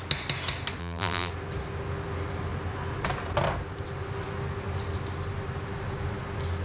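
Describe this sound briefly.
Steady low hum of kitchen machinery, with scattered knocks and clicks as a long knife is pressed down through a square pizza onto a stainless-steel counter.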